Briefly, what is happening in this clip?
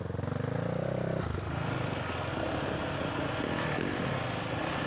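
Yamaha Raptor 700R ATV's single-cylinder four-stroke engine running while riding, its pitch rising and falling as the throttle is worked.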